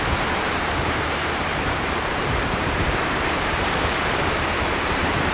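Steady hiss of small waves washing in on a sandy beach.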